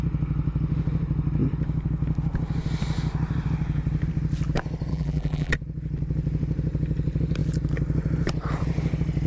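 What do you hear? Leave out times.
KTM Duke motorcycle engine idling steadily in neutral, with a few sharp clicks and rustles from a backpack being handled.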